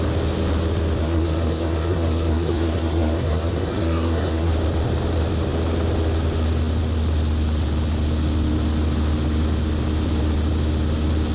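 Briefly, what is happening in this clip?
Cessna 140A's single piston engine and propeller running steadily.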